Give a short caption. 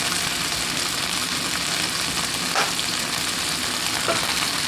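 Yardlong beans and eggplant sautéing in hot oil in a frying pan: a steady sizzle.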